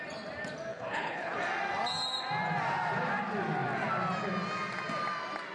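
Basketball game sounds in a gym: sneakers squeaking on the hardwood, the ball bouncing and crowd voices. A short, high referee's whistle sounds about two seconds in, and the crowd noise swells after it.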